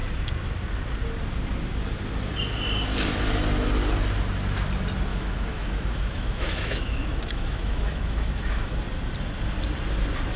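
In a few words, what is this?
road traffic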